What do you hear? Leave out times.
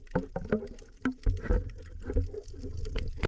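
Seawater sloshing and splashing around a camera held at the surface, with many sharp clicks and knocks, and muffled stretches as it dips under the water.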